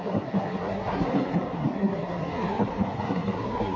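A 16-car MEMU electric multiple unit accelerating past at close range: a steady loud rush from the passing coaches, with the wheels clattering over the rail joints in a repeated knock.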